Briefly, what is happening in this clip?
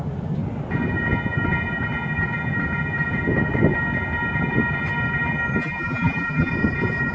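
Train approaching along the line.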